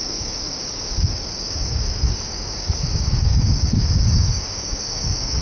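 Steady high-pitched insect chorus that does not rise or fall. Low irregular wind rumble on the microphone runs under it.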